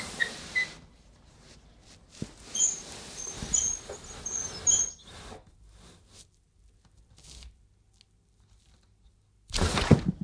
Sash Window Open and Close
Sash window, mulitple opens and closes, some rattling of the frame and squeaking of the wood.
Window, House